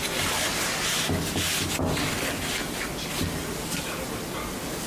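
Cotton furoshiki cloth rustling as it is knotted around a bento box and wooden chopsticks are slid into the knot, with a light knock about two seconds in.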